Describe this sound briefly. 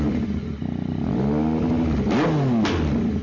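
Yamaha MT-09 (FZ-09) inline three-cylinder engine through a Black Widow aftermarket exhaust, revved with repeated sharp throttle blips, each one rising and falling straight back to idle.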